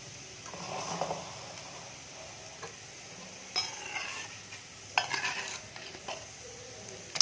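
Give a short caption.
A steel spoon scraping and stirring through mashed rice in a stainless steel bowl, with a few sharp clinks of the spoon against the bowl.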